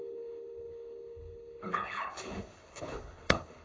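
The final chord of a steel-string acoustic guitar rings on and fades away over the first two seconds. Then come shuffling handling noises and one sharp click about three and a half seconds in.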